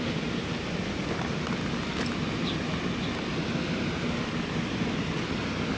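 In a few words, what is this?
ambient noise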